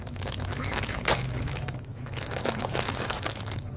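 Plastic packaging crinkling and crackling as it is handled, in a run of irregular crackles with one sharper snap about a second in.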